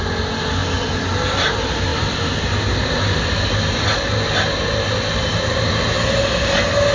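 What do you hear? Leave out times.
Berlin S-Bahn class 485 electric train approaching and passing, growing steadily louder, with a motor whine that rises in pitch and a few sharp clacks of the wheels over the rail joints.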